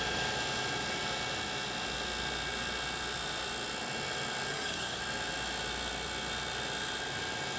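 Cutter grinder's abrasive wheel spinning and grinding a slot into a semi-fired alumina bisque ceramic part: a steady whine of several held tones over an even hiss.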